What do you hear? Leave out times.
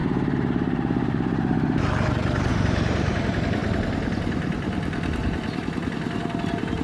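Single-cylinder diesel engines of two-wheel walking tractors running steadily under load as they pull trailers of rice sacks over rough dirt tracks.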